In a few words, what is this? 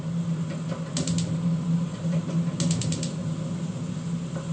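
gas stove igniter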